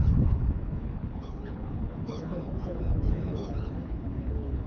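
Runs of short, high-pitched chirps about one and a half to four seconds in, over a steady low rumble of street background.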